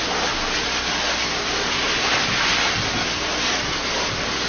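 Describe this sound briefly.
Chalkboard eraser wiping across the board: faint soft rubbing strokes.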